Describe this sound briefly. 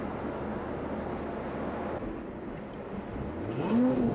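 Lotus Emira's supercharged V6, heard from inside the cabin, cruising with tyre and road noise.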